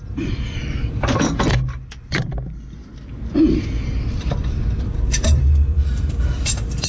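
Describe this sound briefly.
Scattered metallic clinks and knocks of a 15/16-inch socket and breaker bar being fitted and worked on an engine fitting, over a low steady rumble.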